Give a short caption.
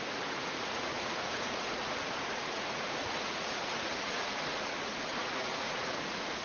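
Heavy typhoon rain and wind, a steady even hiss of downpour.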